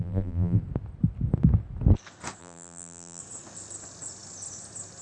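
Handling bumps and rustles on the phone's microphone, ending in a loud thump a little over one and a half seconds in, then a steady, wavering high-pitched buzz of insects in the trees.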